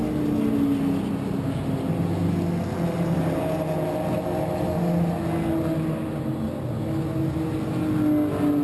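Race car engines going past at a racetrack, several engine tones rising and falling slowly in pitch.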